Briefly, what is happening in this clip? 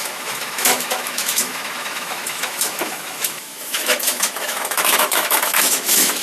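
Plastic mechanism of a K'Nex-built fruit machine clicking and rattling as it works, in several bursts of rapid clatter with quieter ticking between them.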